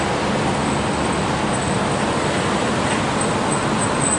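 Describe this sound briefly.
Road traffic on a town street: cars and a pickup truck driving past, a steady rush of engines and tyres.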